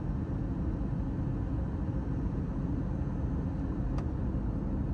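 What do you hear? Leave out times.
Steady low rumble of an Airbus A321's engines and airflow, heard from inside the passenger cabin.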